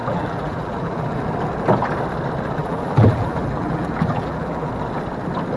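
Water slapping against the hull of a small aluminum jon boat rocking on choppy water, over steady wind and wave noise, with a few short knocks, the loudest about three seconds in.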